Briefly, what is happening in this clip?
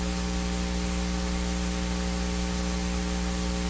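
Steady electrical mains hum with a buzzy stack of overtones and an even hiss over it, unchanging. No sound from the room comes through it: the audio feed carries only interference.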